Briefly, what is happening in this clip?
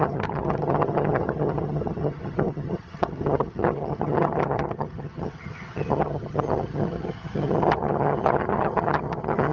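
An E94 electric locomotive with a train of freight wagons passing beneath.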